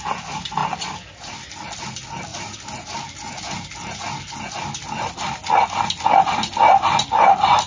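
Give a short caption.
Stone roller rubbed back and forth on a stone grinding slab (shil-nora), grinding coriander leaves into a paste.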